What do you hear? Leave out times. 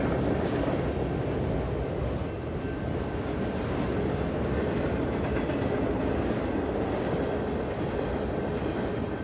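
Freight cars of a Union Pacific mixed freight train rolling past at track side, a steady heavy rumble with wheels clacking over the rail joints.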